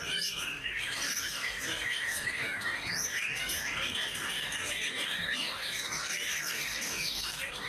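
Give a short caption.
White-rumped shamas singing at once: a dense, unbroken stream of rapid overlapping whistles, trills and chattering calls.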